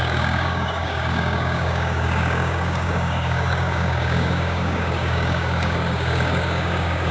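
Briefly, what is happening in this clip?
Farm tractor's diesel engine running steadily under load while tilling a flooded paddy field. Its note shifts and sweeps up and down a few times.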